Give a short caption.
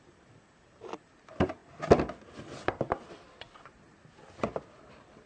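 A cardboard figure box with a clear plastic window being handled.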